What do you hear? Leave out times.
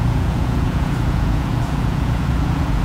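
Steady low background hum.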